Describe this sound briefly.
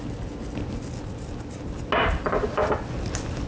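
Kitchen utensils knocking and clinking against cookware.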